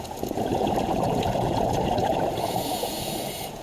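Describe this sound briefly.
Scuba diver breathing through a regulator, heard underwater.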